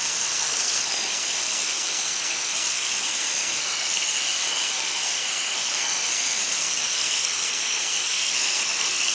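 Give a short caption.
Dry-ice blasting gun firing compressed air and dry-ice pellets at a car's underbody metal in a steady hiss.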